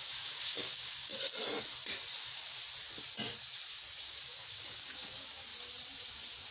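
Sliced onions and whole spices sizzling in hot oil in a metal kadai, a steady high hiss. A spatula stirs and scrapes against the pan, giving a few sharp clicks in the first half.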